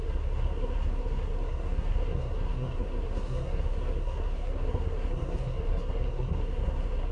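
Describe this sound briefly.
Cabin sound of an Isuzu Erga Mio CNG city bus: a steady low engine hum while the bus stands idling.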